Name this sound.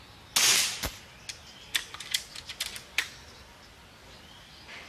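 air rifle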